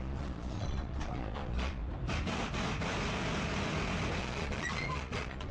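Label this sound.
hammer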